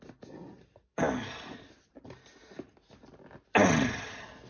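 Two short effortful huffs or grunts from a man, about two and a half seconds apart, each starting sharply and fading away, as he strains to pull apart a tight-fitting cardboard box.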